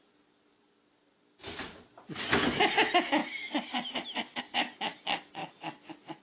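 A sudden noise about one and a half seconds in, then a person laughing in quick pulses that fade away.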